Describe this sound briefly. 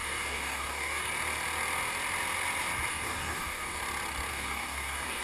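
Racing kart engine running hard on a dirt oval, heard from on board, its pitch rising and falling with the throttle, with other karts' engines running close by. A few brief knocks stand out.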